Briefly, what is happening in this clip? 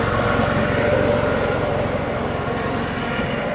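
A U.S. Coast Guard Eurocopter AS365 Dauphin helicopter passing overhead: a twin-turbine whine over rotor noise.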